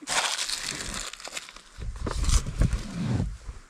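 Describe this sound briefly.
Wrapper crinkling around a sausage and egg burrito as it is handled and eaten.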